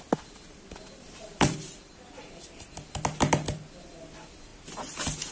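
A few quiet clicks and taps, with a quick run of several about three seconds in and a few more near the end.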